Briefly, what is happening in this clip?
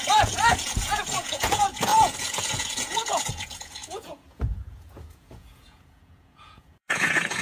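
Crackling, splintering glass sound of a glass-bridge floor's simulated cracking effect, set off under a walker's feet.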